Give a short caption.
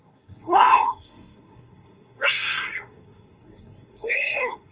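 A kitten meowing over and over.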